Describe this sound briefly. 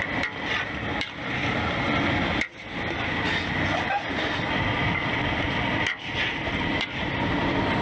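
Metal spatula knocking and scraping against a wok while crab is stir-fried.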